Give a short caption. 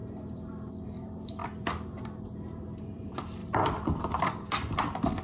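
Hands rubbing seasoning into raw chicken in a disposable aluminium foil pan.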